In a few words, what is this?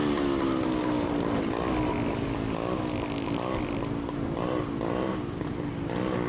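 motorcycle engine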